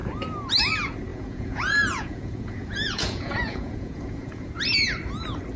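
Newborn Bengal kittens mewing: about a dozen short, high-pitched squeaks, each rising and falling, some in quick runs of two or three.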